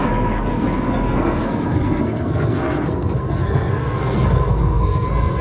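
Jet noise from the Eurofighter Typhoon FGR.4's twin Eurojet EJ200 turbofans as it flies a slow roll: a steady, dense rumble with a steady whine over it.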